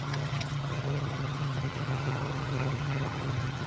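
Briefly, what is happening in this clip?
Car engine running steadily at idle.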